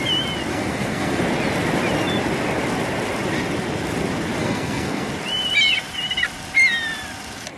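Sea surf breaking and washing up a pebble beach as a steady rushing noise. Birds give a short chirping call near the start and a cluster of louder calls about six to seven seconds in, the loudest sounds here.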